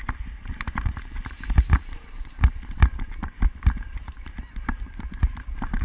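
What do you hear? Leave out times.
Cyclocross bike jolting over bumpy grass and dirt.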